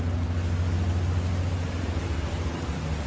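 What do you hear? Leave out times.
Steady rushing noise of floodwater and rain, with a low rumble from vehicles driving through the flooded street.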